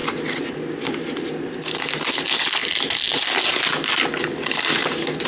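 A trading-card pack wrapper being torn open and crinkled. The crackling starts about one and a half seconds in and lasts about three and a half seconds, after soft clicks and rustles of cards being handled.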